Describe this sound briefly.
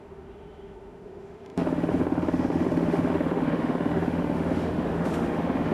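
UH-60 Black Hawk helicopter flying overhead, its rotor and turbine noise steady and loud.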